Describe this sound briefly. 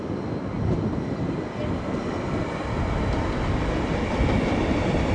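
Südostbahn (SOB) electric multiple unit passing close by, its wheels running on the rails with a steady whine over the rumble.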